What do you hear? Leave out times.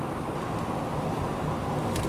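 Steady road noise of a car at highway speed heard from inside the cabin: low rumble of tyres and engine, with about half a dozen short thumps spread through it.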